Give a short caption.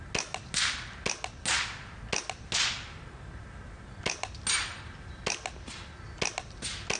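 Sound-moderated Smith & Wesson M&P 15-22 .22 LR semi-automatic rifle firing subsonic rounds.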